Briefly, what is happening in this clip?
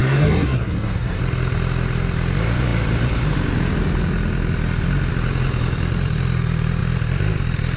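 BMW motorcycle engine running under way, its pitch rising and falling with the throttle, with a few rev swells later on, over wind and road noise.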